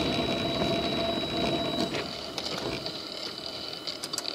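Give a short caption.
Dashcam recording from inside a moving car's cabin.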